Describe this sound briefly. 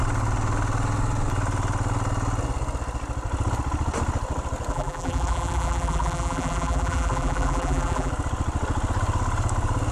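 Royal Enfield Himalayan's single-cylinder engine running at low speed on a rough dirt track, its pitch rising and falling as the throttle opens and closes, over a heavy low rumble.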